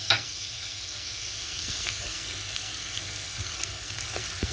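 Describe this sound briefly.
Chopped liver and onions sizzling in oil in a frying pan while a wooden spoon stirs them, with a few sharp knocks of the spoon against the pan.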